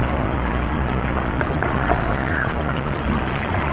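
Small waves lapping gently against shoreline rocks and wooden jetty posts, with small splashes and trickles over a low, steady rumble.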